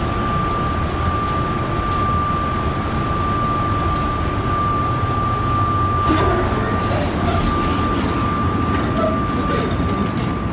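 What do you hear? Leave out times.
Airport people-mover train running, a steady low rumble with a steady high-pitched whine.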